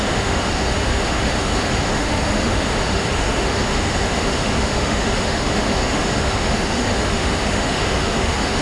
Zamenhofstraat, Amsterdam, Nederland - Wasted Sound Albermale
Wasted Sound of a factory
Noord-Holland, Nederland, 6 November 2019